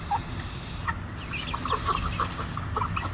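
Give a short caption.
A flock of young chickens clucking and peeping in many short, scattered notes.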